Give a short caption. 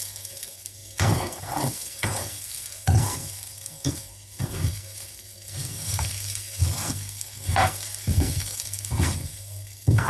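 Raw rice grains and ginger stir-frying in oil in a nonstick frying pan, with a steady light sizzle. A spatula scrapes and knocks against the pan at irregular intervals as the rice is turned. This is the step of frying the rice with ginger before it is steamed for khao man gai.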